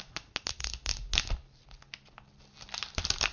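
Plastic wrap on a new iPhone box being torn off and crinkled right up at the microphone: a dense run of sharp, irregular crackles and rips, in two bunches.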